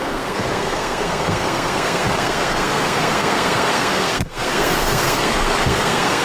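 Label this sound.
waterfall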